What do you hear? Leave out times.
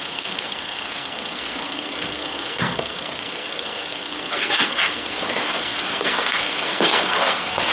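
Workshop handling noises.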